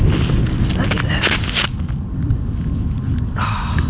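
Wind buffeting the microphone in a steady low rumble. A brief hiss of about half a second comes about one and a half seconds in.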